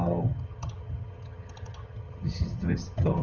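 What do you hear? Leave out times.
Computer keyboard being typed on.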